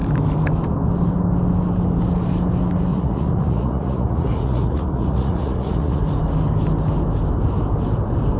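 Spinning reel being cranked on a steady retrieve, a soft regular ticking whirr of about three turns a second, over a low steady hum and rumble of wind on the microphone.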